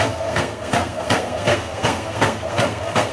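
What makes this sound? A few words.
hand drum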